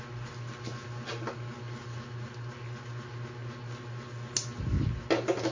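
Armrest parts and plastic packaging being handled, with a sharp click and then a low thump about five seconds in, over a steady low hum.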